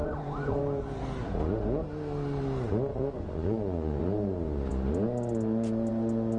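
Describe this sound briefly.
Kawasaki ZX-25R's 250 cc inline-four, through an AR full-system exhaust, revving up and dropping in pitch at each upshift.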